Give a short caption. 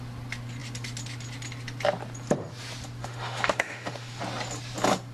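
Handling noise as camera gear is packed into an aluminium equipment case.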